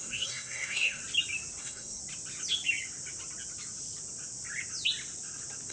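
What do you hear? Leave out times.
Caged red-whiskered bulbuls giving short chirps and quick falling whistled calls, scattered through, over a steady high insect buzz.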